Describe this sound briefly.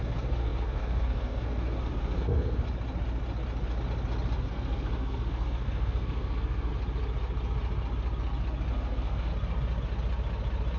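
Shacman 8x4 dump truck's diesel engine running.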